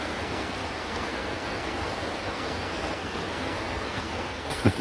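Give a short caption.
Steady rushing of water.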